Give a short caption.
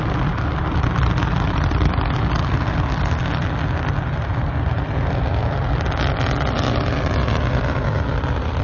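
Long March 2D rocket lifting off and climbing, its four-engine hypergolic first stage giving a loud, continuous rumble.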